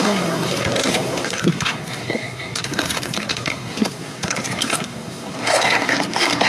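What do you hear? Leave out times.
Irregular clicks, knocks and rattles of plastic and metal interior parts being handled and fitted into an old Mercedes-Benz sedan: dashboard trim and the front seat being pushed into place.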